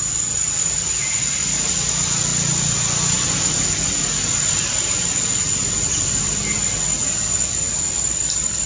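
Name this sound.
insects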